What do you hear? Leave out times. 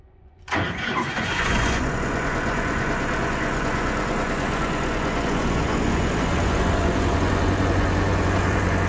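Vermeer BC1230 wood chipper's engine starting a moment in and running steadily.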